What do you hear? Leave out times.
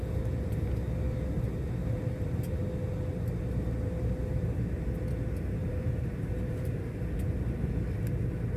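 Cabin noise of an Airbus A320 jet airliner in flight, heard from a window seat near the engine: a steady, loud rumble and rush of jet engine and airflow.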